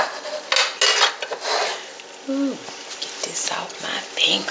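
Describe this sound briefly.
Kitchen handling sounds.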